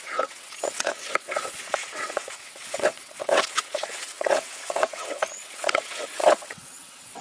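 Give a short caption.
Knife slicing through red onions on a wooden chopping board.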